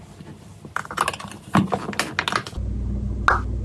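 Small objects handled on a kitchen counter: a quick string of light clicks and knocks, then one sharp knock or pop about three and a half seconds in, the loudest sound. A low steady hum sets in just before it.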